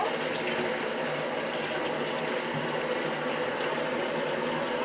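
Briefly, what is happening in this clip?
Bathtub tap running, water pouring steadily into the tub.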